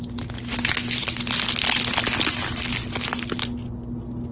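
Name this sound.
plastic bag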